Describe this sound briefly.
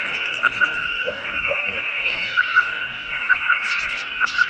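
A flock of birds chirping and calling together.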